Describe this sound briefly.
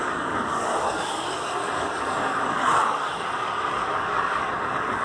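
Steady vehicle noise: an even, loud whoosh with no clear beat or pitch.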